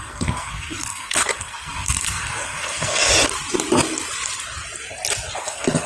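Eating by hand: small clicks and crackles of fingers working rice and greens on a plate, mixed with chewing, and one longer crunchy rustle about two and a half seconds in.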